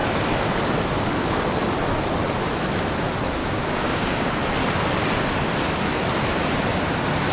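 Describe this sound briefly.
Stormy sea breaking on a rocky shore in strong wind: a steady, unbroken wash of surf and wind.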